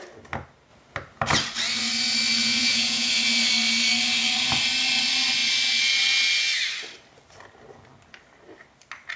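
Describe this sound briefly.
Cordless electric screwdriver with a long bit backing out the door-panel screws under the armrest pull.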